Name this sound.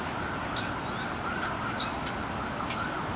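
birds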